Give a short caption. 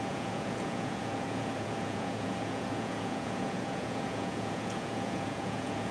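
Steady ventilation-fan noise filling a small room, constant in level, with a thin high steady hum running through it.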